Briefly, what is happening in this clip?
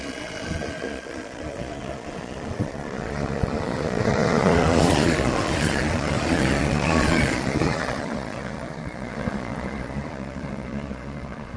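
A VIRM double-deck electric train passes through the station at speed.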